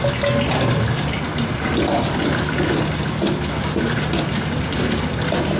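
Charcoal briquettes being moved and arranged under a cast-iron Dutch oven: irregular light clinks, taps and scrapes over a faint hiss.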